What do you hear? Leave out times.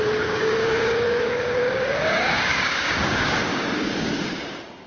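Jet engine mounted on a golf cart running with a high turbine whine, letting out sudden loud bursts of flame from its exhaust several times.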